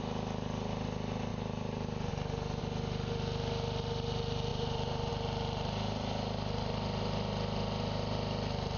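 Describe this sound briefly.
Small tractor engine running steadily as it powers the hydraulic mini backhoe digging, its note shifting a little now and then.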